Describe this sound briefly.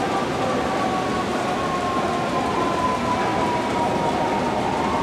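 Vintage New York City subway train running into an elevated station: a steady rumble of wheels on rail under a motor whine that slowly falls in pitch as it slows.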